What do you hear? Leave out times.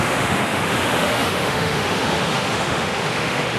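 Pacific Ocean surf breaking and washing up a sandy beach in a steady wash of noise, with wind buffeting the microphone.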